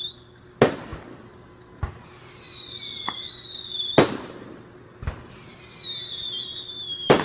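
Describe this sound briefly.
Aerial fireworks.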